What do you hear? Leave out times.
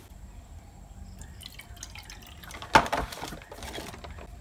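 Water poured from a glass jar into a ceramic mug at a stainless steel sink, with sharp knocks and clinks of the jar and mug.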